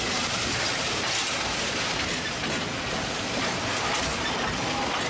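Open passenger cars of a small steam-hauled train rolling along the track: a steady rumble with irregular clicks from the wheels on the rails.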